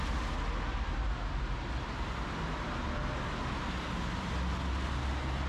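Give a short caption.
Steady city street traffic: cars passing on a rain-wet road, with low engine rumble and tyre hiss swelling and fading as vehicles go by.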